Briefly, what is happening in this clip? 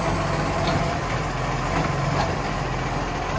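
Iveco side-loader garbage truck's diesel engine idling steadily with a low, even pulse, with a thin whine coming and going over it.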